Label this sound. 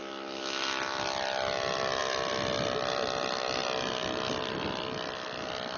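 model airplane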